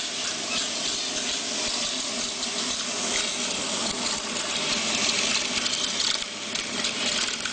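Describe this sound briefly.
A birdseed-cleaning machine's fan running with a steady hum while dirty birdseed pours into its hopper and trickles down through the plastic chambers, a dense rushing hiss of grains. The fan's air stream is winnowing the husks off into a separate chamber.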